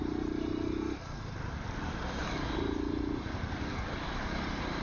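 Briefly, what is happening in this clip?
Hero Splendor's single-cylinder engine running under way with wind and road noise in heavy traffic; the rider says the bike has lost its pickup and will not pull.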